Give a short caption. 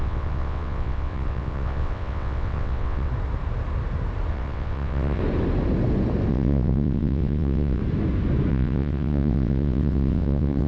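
A car driving along a paved road, heard from inside the cabin: a steady low rumble of engine and tyres.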